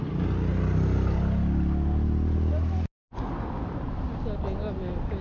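A motor vehicle's engine passing close on the road, loud for about three seconds before the sound cuts off abruptly. Quieter street noise with voices follows.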